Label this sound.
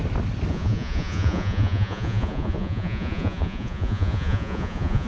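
wind noise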